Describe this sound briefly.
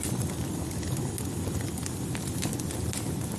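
Wood fire crackling in a fireplace.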